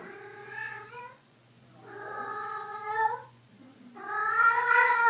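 A ginger cat giving three long, drawn-out meows, each over a second long, with the last one the loudest.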